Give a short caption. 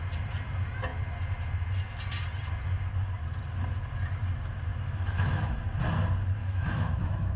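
Super saloon race car's engine idling with a steady low rumble.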